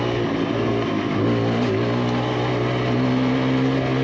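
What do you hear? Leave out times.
Kawasaki KLX140 dirt bike's single-cylinder four-stroke engine running at a steady cruising throttle under the rider.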